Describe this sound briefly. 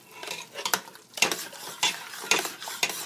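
A metal spoon stirring a thick mix of ground pork and canned cream soups in a stainless steel pot, scraping and clinking against the pot.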